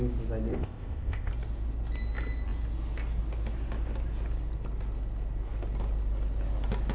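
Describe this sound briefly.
Scattered light clicks and rattles of plastic strap buckles and a metal snap hook as a grass trimmer's shoulder harness is handled and clipped to the shaft, over a steady low hum.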